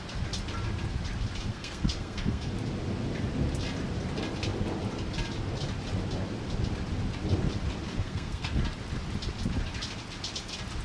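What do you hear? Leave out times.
Heavy rain falling, with a dense patter of close drops over a steady low rumble.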